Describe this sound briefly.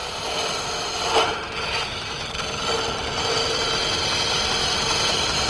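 Wood lathe turning a wooden blank while a hand-held turning chisel shaves it to a round cylinder.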